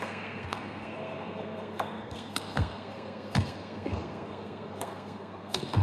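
Table tennis rally: the celluloid ball clicking sharply off rubber-faced bats and the table at an uneven pace, about ten hits, with a few duller thumps under some of them.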